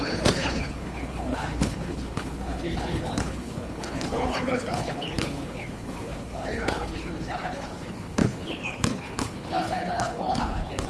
Dianxin St., Sanchong Dist., New Taipei City - Next to the basketball court
Next to the basketball court, Birds singing, Traffic Sound
Sony Hi-MD MZ-RH1 +Sony ECM-MS907
22 June, 19:30